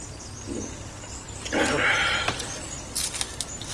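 Mouth noises of a man eating pizza: a short breathy sound about two seconds in, then a few small smacks and clicks near the end.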